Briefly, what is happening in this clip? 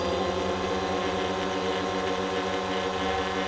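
A quadcopter drone's motors and propellers in flight, heard through the drone's own camera microphone as a loud, steady buzzing whine on several pitches at once.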